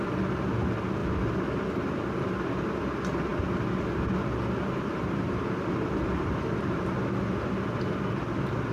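Steady low mechanical hum with hiss, unchanging throughout, with a few faint clicks.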